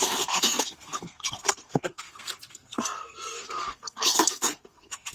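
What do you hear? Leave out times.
Close-miked eating sounds of a man chewing roasted meat pulled off the bone by hand: wet chewing, lip-smacking and heavy breathing through the mouth, in irregular, closely spaced bursts.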